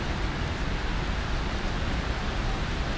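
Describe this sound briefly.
Steady hiss of rain falling on wet pavement, over a low, steady rumble of city noise.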